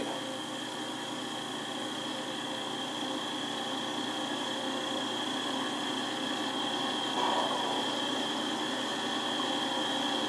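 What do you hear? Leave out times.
Sony AV-3400 half-inch reel-to-reel video recorder running in playback: a steady mechanical hum from its tape transport and spinning head drum, with a thin high whine over it.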